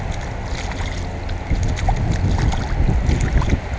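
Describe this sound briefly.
Wind buffeting the microphone: a loud, gusting low rumble, with scattered faint ticks over it.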